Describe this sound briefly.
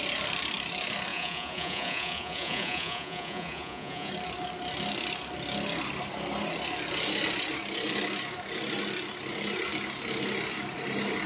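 Core-filled pet food extrusion line running: the extruder and the roller cutter that crimps the filled ropes into pillows make a steady machine noise with a rhythmic rasping pulse.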